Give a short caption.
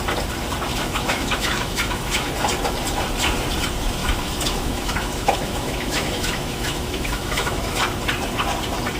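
A pig eating from a bowl.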